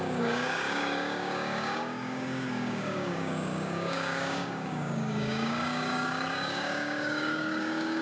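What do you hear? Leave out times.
Off-road buggy's engine revving hard and continuously under load on a steep muddy climb, its pitch rising and falling over and over.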